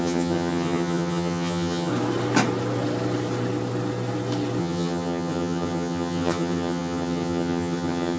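Steady low mechanical hum of a household machine, with a couple of faint clicks.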